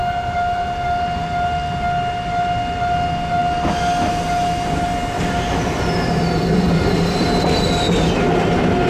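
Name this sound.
level crossing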